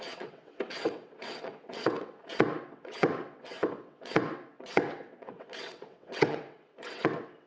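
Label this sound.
ratchet wrench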